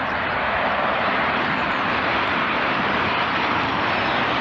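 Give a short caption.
Boeing 737-800's CFM56 jet engines roaring as the airliner passes low and lands.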